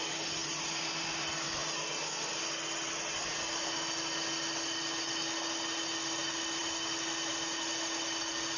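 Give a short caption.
Electric diamond core drill on its rig stand running steadily, its water-cooled core bit cutting into concrete.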